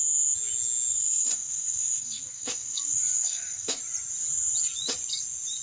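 Rice-field ambience: a steady high-pitched insect drone with faint, scattered bird chirps. A sharp tick sounds four times, about a second apart.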